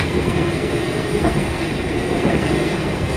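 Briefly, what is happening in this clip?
Taiwan Railways Fu-Hsing class passenger carriage running along the line, heard from inside: a steady rumble of wheels on rail, broken by a few sharp clicks.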